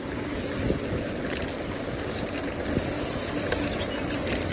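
Wind rushing over the microphone of a handlebar-mounted phone on a moving bicycle, a steady low rumble with a few faint ticks.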